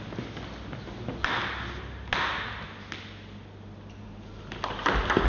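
Table tennis ball knocks: a few single, spaced knocks of the ball, then a quick run of bat hits and table bounces in a rally from about three-quarters of the way in. Each knock echoes briefly in the hall.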